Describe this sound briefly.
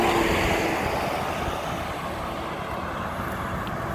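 Cars passing on the street one after another, each a swell of engine and tyre noise that rises and fades.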